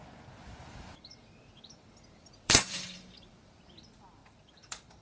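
A single shot from a silenced .177 PCP air rifle at full FAC power: one sharp crack with a short ringing tail, about three seconds in. A couple of light clicks follow about two seconds later, with faint birdsong behind.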